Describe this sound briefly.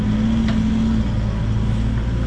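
Link-Belt 145X3E hydraulic excavator's diesel engine running steadily as it digs.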